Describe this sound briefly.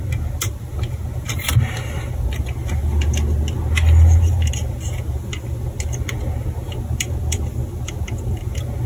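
Plastic parts of a Zoids HMM Death Stinger model kit clicking and knocking as they are handled and fitted together on a desk: faint, scattered sharp clicks.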